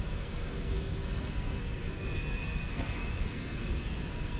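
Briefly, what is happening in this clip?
Steady outdoor rumble, heavy in the low end like wind on the microphone.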